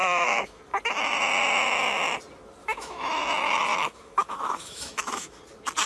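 French bulldog puppy whining and squealing in three bouts, the first opening with a falling whine.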